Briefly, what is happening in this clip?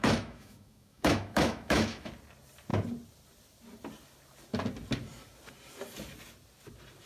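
Sharp knocks on a clamped, finger-jointed spruce hive box.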